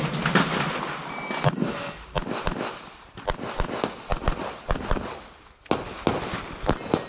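Shot-timer start beep, then a competition pistol firing a rapid string of about seventeen shots, mostly in quick pairs, with short pauses between groups.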